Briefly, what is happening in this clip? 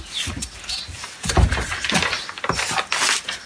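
Handling noise as a soap slab is worked out of its mould liner on a wooden base board.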